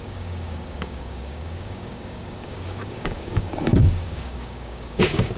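A hiking shoe set down on a table with a thump about four seconds in, followed by a few short knocks and clicks near the end as a cardboard shoe box is handled. An insect chirps in steady pulses in the background.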